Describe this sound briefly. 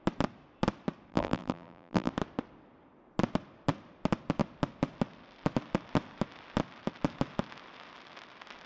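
Fireworks display.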